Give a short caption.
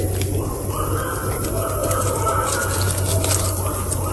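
Footsteps crunching through dry fallen leaves and twigs on a forest floor, a steady run of crackles and rustles.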